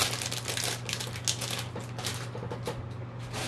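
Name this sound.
handling noise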